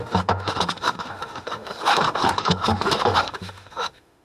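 Rapid clatter, knocks and scraping of hand tools and handling close to the microphone. It stops about four seconds in.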